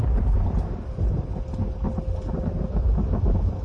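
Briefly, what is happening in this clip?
Loud outdoor rumble with a rushing hiss over it, from wind buffeting the microphone beside floodwater.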